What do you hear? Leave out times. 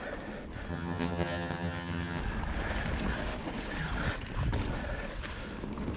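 Mountain bike riding a rough forest singletrack, heard from a handlebar-mounted camera. Wind and vibration rumble on the microphone, with frequent knocks and rattles from the bike going over bumps.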